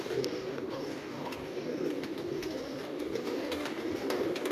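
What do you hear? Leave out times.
A loft full of domestic pigeons cooing together in a steady, continuous chorus.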